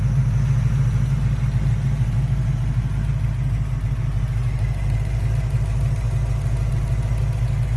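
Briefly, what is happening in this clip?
Chevrolet ZZ430 small-block V8 crate engine in a 1967 Camaro, idling steadily with a deep, even burble and no revs.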